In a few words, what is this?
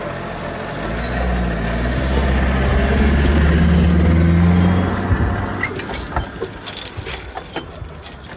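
road vehicle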